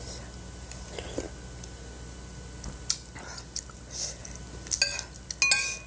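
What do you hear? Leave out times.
Metal spoon clinking and scraping against a ceramic soup bowl and plate, with chewing between. Several sharp clinks.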